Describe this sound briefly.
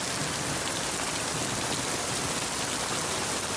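Heavy rain pouring onto a waterlogged street and pavement: a loud, steady hiss of downpour.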